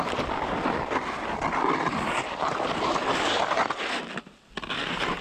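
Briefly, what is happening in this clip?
Skis sliding and scraping down a steep slope of deep snow, with wind noise on the microphone.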